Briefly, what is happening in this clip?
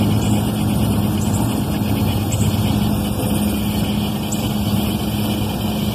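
Electric trolling motor running at a steady speed, giving a steady low hum.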